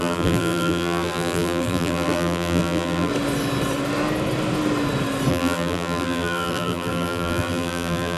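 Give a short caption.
Car engine and tyre-and-road noise heard from inside the cabin while driving, the engine note dipping and rising with speed and gear changes.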